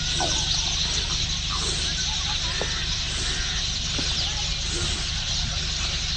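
Outdoor ambience: a steady high hiss over a low rumble, with a faint high pulse about every second and a half and a few faint chirps.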